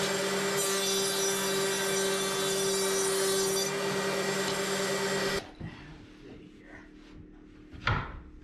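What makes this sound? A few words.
spindle shaper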